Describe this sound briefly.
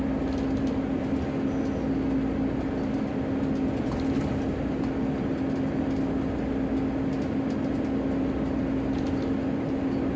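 Volvo B7TL double-decker bus's engine cooling fan whining steadily, a hoover-like drone over the engine and road rumble, heard inside the bus.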